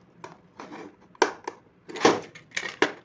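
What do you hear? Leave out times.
Small screwdriver turning the screws that fix switches into a white plastic switchboard box, with irregular clicks, taps and scrapes as the box is handled.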